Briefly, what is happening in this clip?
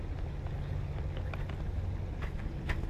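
Scattered sharp clicks and knocks from hands working a baitcasting rod and reel right at the microphone, over a steady low wind rumble.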